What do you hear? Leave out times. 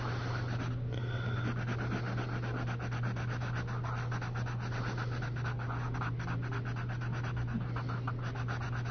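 Colored pencil scratching on paper in quick small strokes as a flower is coloured in, over a steady low hum.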